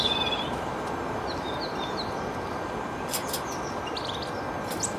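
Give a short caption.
Small garden songbirds singing and chirping in several bursts of quick high notes and trills, with quieter gaps between.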